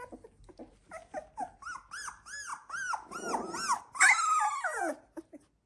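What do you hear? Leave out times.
A litter of 16-day-old Labrador retriever puppies whining and squeaking.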